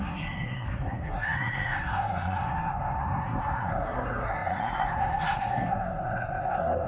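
Mine train roller coaster running along its track with a steady low rumble of wheels, and a long wavering wheel squeal that starts about a second in and slowly drops in pitch. A single sharp clack about five seconds in.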